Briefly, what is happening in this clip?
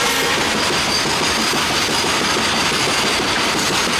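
Loaded coal freight wagons rolling past at close range: a steady rumble and clatter of steel wheels on the rails that holds at an even level throughout.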